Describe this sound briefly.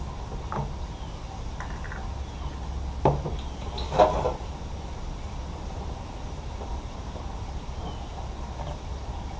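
A few light metallic clinks and knocks of hand tools and parts being handled.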